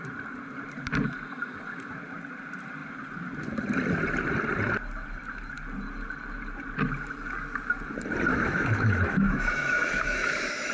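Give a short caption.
A scuba diver breathing through a regulator underwater.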